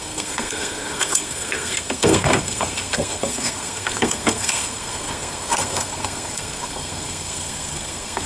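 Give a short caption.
Small metallic clicks and scrapes of a steel pick working at a tiny retaining clip inside an open car distributor.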